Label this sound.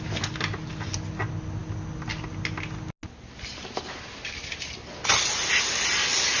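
spray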